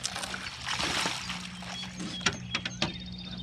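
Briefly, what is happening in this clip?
Geese honking repeatedly across the water over a low steady motor hum.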